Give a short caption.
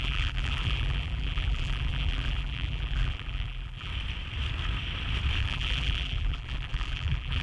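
Wind buffeting the helmet camera microphone: a gusty low rumble that rises and falls, with a thinner hiss above it.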